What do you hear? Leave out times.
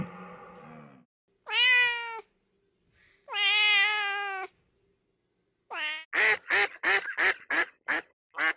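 A string of different animal calls played one after another: pigeons cooing first.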